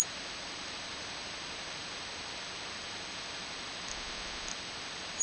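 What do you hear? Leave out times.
A steady, high-pitched 7914 Hz sine-wave test tone, one pure pitch held at an unchanging level.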